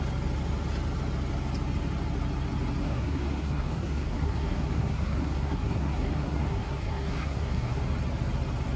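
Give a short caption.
A diesel truck engine idling steadily, a constant low hum with no change in pace.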